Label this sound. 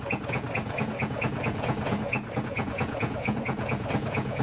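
warning buzzer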